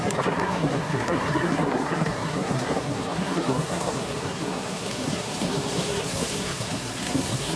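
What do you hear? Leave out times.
Rolling thunder rumbling and slowly fading, over steady rain falling on wet pavement.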